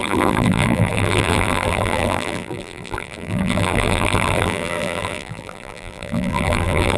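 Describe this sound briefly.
Scuba diver breathing through a regulator underwater.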